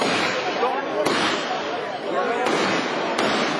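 Fireworks going off: about four sharp bangs, roughly a second apart, over the steady chatter of a crowd.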